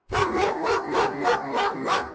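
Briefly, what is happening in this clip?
Recorded dog barking played through the loudspeaker of a solar animal and bird repeller, used to scare wild animals and birds from crops.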